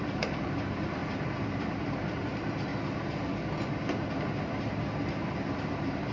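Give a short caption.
Steady drone of ship's machinery, an even hum with several steady low tones, with a few faint clicks as plastic terminal blocks and wiring are handled.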